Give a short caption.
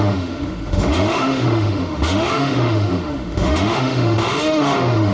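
Honda Prelude's DOHC VTEC four-cylinder heard at the tailpipes through a 4-2-1 header with the catalytic converter removed, revved repeatedly with no load.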